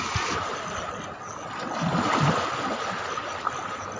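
Sea water washing and lapping among shoreline rocks, a steady rushing wash that dips and swells again.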